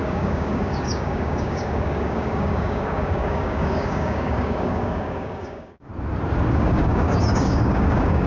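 Boeing 747-400 freighter's four jet engines running on the ground, a steady rumble. The sound drops out briefly about five and a half seconds in, then comes back louder and gradually rising.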